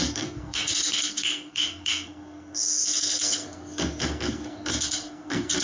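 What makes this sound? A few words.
sparrow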